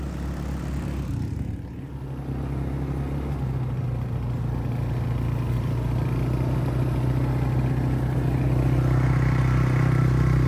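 ATV engine running while being ridden. It dips briefly about one and a half seconds in, then grows steadily louder.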